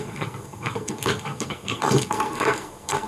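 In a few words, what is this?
plastic construction toy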